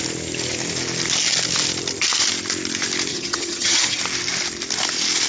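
Leaves and branches rustling in short swishes, a few times, as someone pushes through dense forest undergrowth, over a steady droning hum.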